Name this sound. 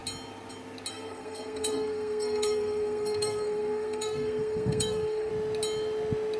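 crossing bell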